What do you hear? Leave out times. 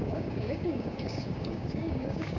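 Indistinct girls' voices murmuring over a steady low rumble of room and microphone noise.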